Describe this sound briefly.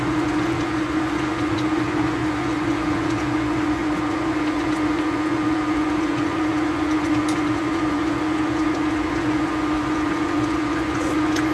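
Induction cooktop running: a steady electrical hum with its cooling fan whirring, unchanged throughout.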